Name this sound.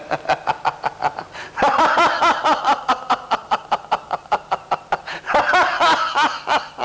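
laughter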